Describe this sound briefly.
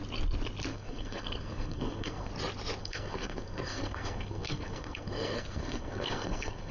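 Close-up eating sounds: two people biting, chewing and tearing whole fried chicken with their hands, with many small crunches and clicks. There are a few louder low knocks, and a steady low hum underneath.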